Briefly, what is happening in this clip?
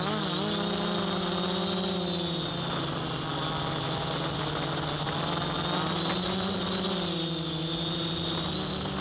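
Quadcopter's electric motors and propellers buzzing, heard from a camera mounted on the craft. The pitch keeps rising and falling as the throttle changes, over a thin steady high whine.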